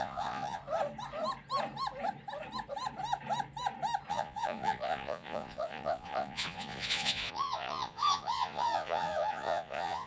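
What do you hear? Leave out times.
A litter of German shepherd puppies whining and yelping together.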